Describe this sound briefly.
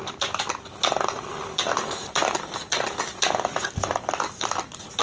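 Wired-remote plastic toy car being handled: scattered plastic clicks and knocks.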